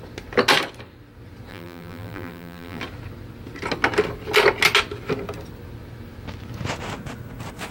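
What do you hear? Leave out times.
Scattered plastic clicks and knocks from handling a Sanitaire SC679J upright vacuum as it is laid down to check its underside for a suspected clog.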